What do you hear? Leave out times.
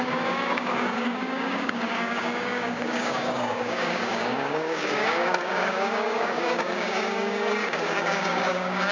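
Hyundai i20 WRC rally car's 1.6-litre turbocharged four-cylinder engine at racing speed on a circuit. It revs up hard through the gears again and again, the pitch climbing in each gear and dropping back at the shifts and on braking into corners.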